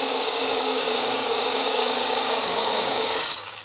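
Electric drill running a diamond core bit, grinding a hole through a granite slab with a steady, loud whine and grinding noise. The sound cuts off and fades away near the end as the drill stops and the bit is lifted out of the cut.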